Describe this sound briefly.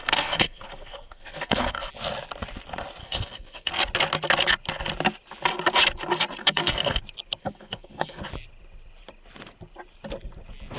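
A furry animal nosing and rubbing against a trail camera right at its microphone: dense, irregular scraping, knocking and rustling of fur and body against the camera housing.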